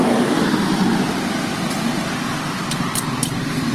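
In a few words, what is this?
vehicle engine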